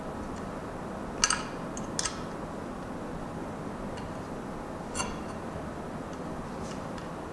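A few faint metallic clicks, spaced a few seconds apart in near silence, as an Allen wrench and screw are worked loose from a 3D printer's print bed. The loudest is a quick double click about a second in.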